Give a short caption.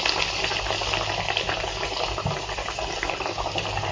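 Mathri, a maida-and-semolina dough disc, deep-frying in hot oil in a kadhai: steady bubbling and sizzling with small crackles.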